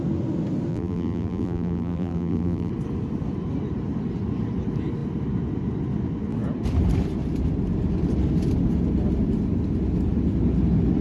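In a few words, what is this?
vehicle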